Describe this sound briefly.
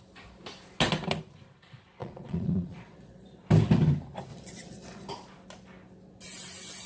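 Kitchen clunks and knocks as a glass mixing bowl goes down on a glass stovetop and a cupboard is worked.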